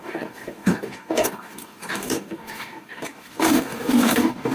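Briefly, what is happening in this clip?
Metal clicks, knocks and clinks as a brake caliper is handled and fitted over the steel brake disc of a buggy chain drive spool.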